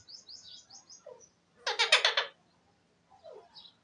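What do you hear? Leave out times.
Rose-ringed parakeet calling.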